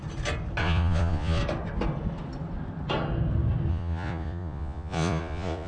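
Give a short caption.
Irregular knocks, rubbing and scraping of parts being handled inside a gas grill.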